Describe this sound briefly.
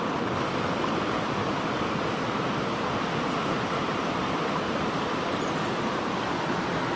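Clear mountain stream running over rocks, a steady rush of water.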